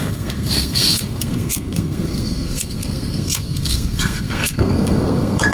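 Sharp ignition clicks at a canister gas camp stove's burner, five single clicks spread about a second apart. Near the end a steady hiss comes up as the burner lights.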